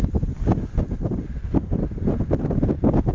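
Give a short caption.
Strong mountain wind buffeting the camera microphone as a loud, gusting rumble.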